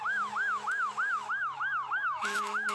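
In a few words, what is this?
siren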